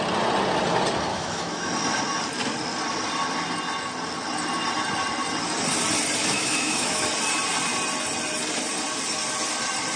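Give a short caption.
Crankshaft machining equipment running: steady mechanical noise with high, thin squealing tones, shifting in character several times.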